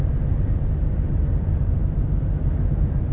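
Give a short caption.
Cab interior of a Volvo FH truck cruising at motorway speed: a steady low engine and road drone.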